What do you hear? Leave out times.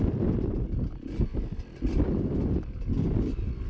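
Dirt bike engine revving up and down while riding over rough moorland, with frequent knocks and rattles from the bike jolting over the ground.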